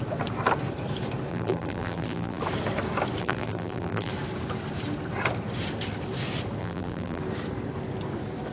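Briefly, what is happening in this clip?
A small river boat's engine running steadily as the boat moves, with a few scattered knocks.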